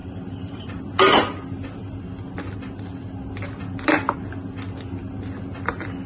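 Spatula knocking against the side of a steel bowl as fruit cream is stirred: a handful of sharp clinks, the loudest about a second in and another about three and a half seconds in.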